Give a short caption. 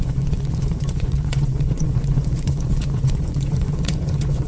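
Fire burning: a steady low rumble of flames with irregular sharp crackles and pops scattered throughout, a few of them louder.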